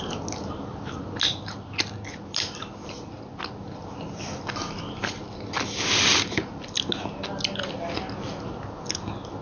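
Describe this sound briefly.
Close-miked mouth sounds of biting and chewing soft mango jelly, full of sharp wet clicks and smacks.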